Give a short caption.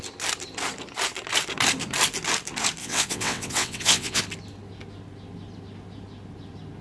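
Hand spray bottle misting houseplant leaves.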